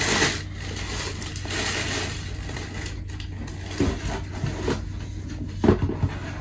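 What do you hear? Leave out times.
Tissue paper rustling and crinkling as it is handled inside a cardboard shoebox, with intermittent scrapes and a few sharp knocks of the box and shoe. A steady low hum runs underneath.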